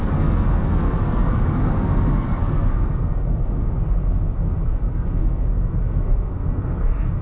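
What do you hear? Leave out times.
Car interior road and engine noise while driving: a steady low rumble.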